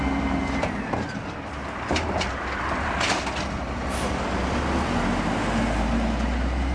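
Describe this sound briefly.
Automated side-loading garbage trucks at the curb: diesel engines running and speeding up in several stretches, with repeated hisses from the air brakes.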